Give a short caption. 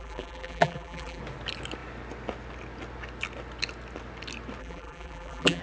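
Close-miked chewing of Flamin Hot Cheetos-crusted fried halibut.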